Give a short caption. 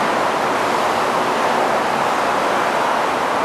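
Steady, even rushing background noise with no distinct events; no train passes.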